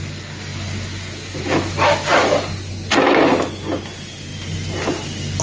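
Wooden spatula scraping and pressing a stuffed wheat paratha on a hot oiled pan: a handful of short scrapes and knocks, the loudest about two and a half seconds in, over a faint steady sizzle of oil.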